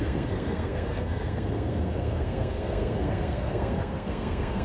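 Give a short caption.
Freight train rolling past, its cars' wheels running loud and steady on the rails.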